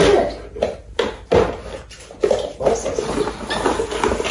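Nerf Elite Dart Rower pushed over a rug, its spinning finned roller clicking and rattling as it sweeps up foam darts, with a sharp knock about one and a half seconds in and a quicker run of ticks near the end.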